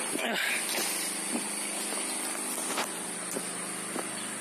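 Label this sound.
footsteps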